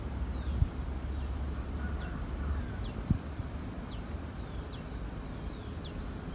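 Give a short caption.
Outdoor ambience of insects singing: a steady, high-pitched, thin tone runs throughout.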